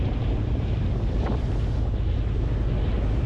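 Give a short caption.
Wind buffeting the microphone over the rush of sea water and the low rumble of a boat under way, steady throughout.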